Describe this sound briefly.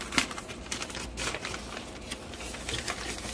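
Plastic packaging crinkling and rustling as a parcel is unpacked by hand.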